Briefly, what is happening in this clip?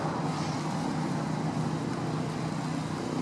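Steady hum of motor vehicle traffic, swelling and fading several times as vehicles go by.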